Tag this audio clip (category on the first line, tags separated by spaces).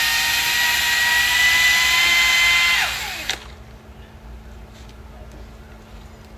Soundscapes > Nature
chain-saw-electric chain-saw-gas farm